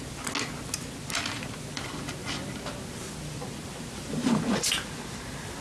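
Plastic pony beads clicking and tapping as fingers handle a strand of beads on stretchy cord: several sharp clicks in the first two seconds and another shortly before the end.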